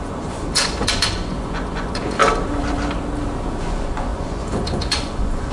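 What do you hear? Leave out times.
Scattered clicks and light clattering knocks of metal and plastic as an LCD panel's thin metal frame is pried off by hand.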